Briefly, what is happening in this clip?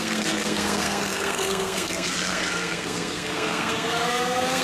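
Engines of vintage Formula One racing cars passing at speed one after another, each note rising and falling as the car goes by and changes gear.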